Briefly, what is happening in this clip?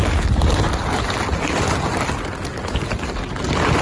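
Empty plastic compost bag crinkling and rustling as it is handled.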